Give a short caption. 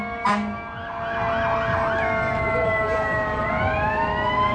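Several emergency-vehicle sirens sounding together, their wails and yelps overlapping throughout.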